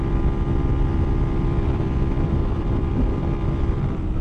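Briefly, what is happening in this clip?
Honda Titan 2000 motorcycle with a 240cc single-cylinder OHC engine running hard at high speed, about 140 km/h, with wind rushing over the microphone.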